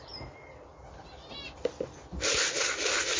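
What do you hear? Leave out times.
Young Birmingham Roller pigeons taking off from the loft landing board.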